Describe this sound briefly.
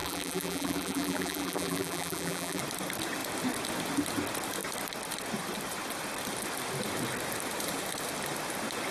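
Underwater coral-reef ambience: a steady crackling hiss made of many small, irregular clicks, with faint low gurgles now and then.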